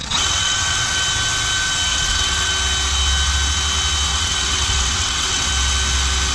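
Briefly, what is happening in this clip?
DeWalt cordless drill spinning a foam polishing pad, running steadily as it buffs compound on a primed plastic door handle.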